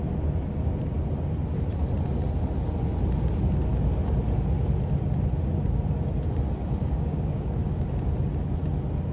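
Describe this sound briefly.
Semi truck's diesel engine and road noise heard inside the cab while cruising at freeway speed: a low, steady hum and rumble.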